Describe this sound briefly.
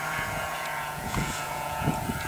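Kolb ultralight's engine and propeller droning steadily as the plane flies past overhead, with irregular low thumps of wind on the microphone.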